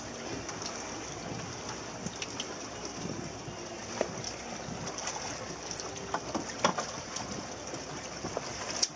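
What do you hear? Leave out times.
Water rushing and splashing along the hull of a small boat under way, with a steady high hiss and a few sharp knocks.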